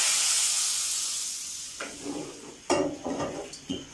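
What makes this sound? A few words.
sizzling oil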